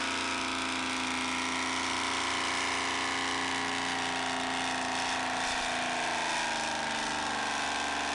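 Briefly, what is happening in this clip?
Pulling tractor's engine running hard at high, steady revs under heavy load.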